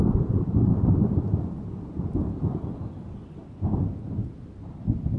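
A peal of thunder breaks suddenly just after the start and rolls on as a deep rumble, fading unevenly, with a fresh swell about three and a half seconds in and a short sharp crack near the end.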